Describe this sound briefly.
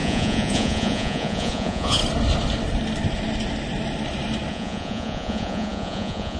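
Road traffic: a motor vehicle passes.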